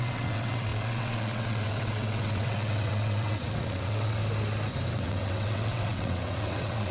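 Ford Super Six tractor's six-cylinder TW-10 diesel engine running hard under load while pulling a sled. Its pitch steps down a few times in the second half as the engine lugs.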